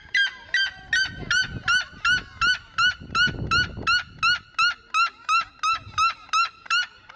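Red-legged seriema calling: a long, steady run of loud, short yelping notes, about two and a half a second, evenly spaced.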